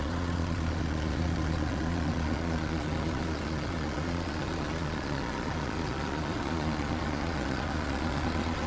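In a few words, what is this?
backhoe engine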